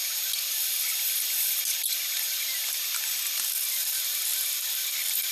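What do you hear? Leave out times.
Beaten eggs with sausage and peppers sizzling steadily in a frying pan, with a few sharp clinks.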